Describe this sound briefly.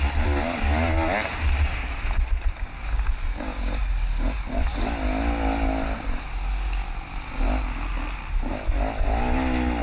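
KTM 300 two-stroke dirt bike engine revving up and down over and over as it is ridden hard, with heavy low rumble of wind on the camera microphone.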